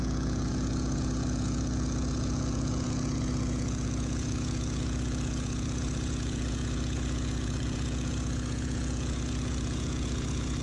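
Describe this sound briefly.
1941 Boeing Stearman biplane's radial engine and propeller running, heard from the open cockpit with the rush of the airflow.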